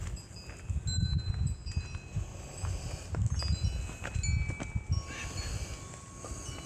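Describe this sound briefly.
Wind chimes ringing, many clear metallic notes at different pitches overlapping and fading, with irregular low rumbling underneath.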